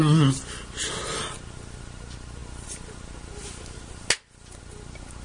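Hand and sleeve noises from a person signing in ASL: light slaps, taps and rubs of the hands against each other and the body. A short wavering vocal hum comes near the start, and a sharp click about four seconds in.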